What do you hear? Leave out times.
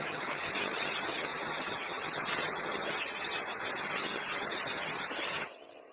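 Plasma cutter arc hissing loudly and steadily as the torch cuts 4 mm stainless steel plate.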